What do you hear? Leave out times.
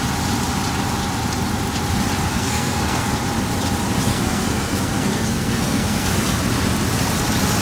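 Old combine harvester running in the field while cutting soybeans, a steady engine and machinery drone that grows gradually louder as the combine comes closer.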